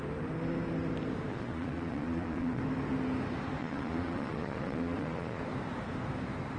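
Black-and-white street cat growling low and drawn out. The pitch rises and falls near the start, then holds steady for a few seconds, with steady background traffic noise underneath.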